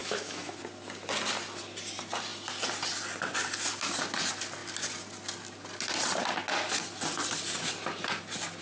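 Folded paper inserts rustling and crinkling as hands unfold them, with many scattered sharp clicks and crackles; the handling gets louder and busier about five and a half seconds in.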